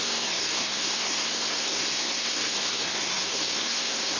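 Hot oil sizzling and bubbling steadily as breaded pig feet deep-fry in a wok.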